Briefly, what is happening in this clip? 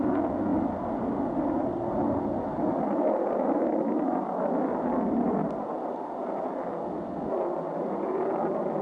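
F-15E Strike Eagle's twin turbofan engines heard from the ground as the jet climbs steeply away on a quick-climb departure: a continuous rushing jet noise that swells and eases a little.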